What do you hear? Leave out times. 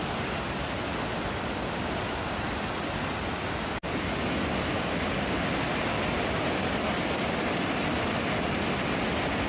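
Victoria Falls: a steady, loud rush of falling water.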